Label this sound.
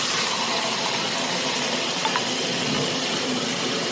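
water tap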